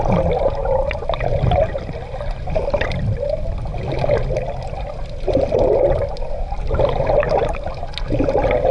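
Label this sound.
water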